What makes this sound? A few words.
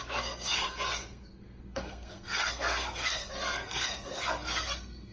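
knife sharpening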